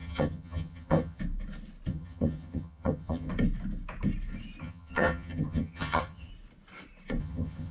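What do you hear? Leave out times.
Irregular knocks, clunks and clicks of hands handling wood and hardware inside a wooden plank box.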